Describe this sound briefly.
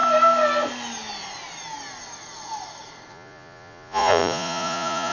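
CNC router spindle whining as a tapered ballnose bit cuts a pocket in walnut, with a tone that rises and falls in pitch again and again as the machine moves through its passes.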